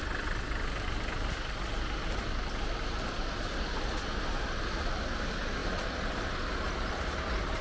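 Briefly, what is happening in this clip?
Parked diesel coaches' engines running close by, a steady rumble with a faint steady tone above it.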